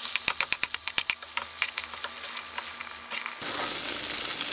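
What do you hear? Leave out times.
Melted butter and vegetables sizzling in a skillet as cooked rice is spooned in and pushed around with a plastic slotted spatula.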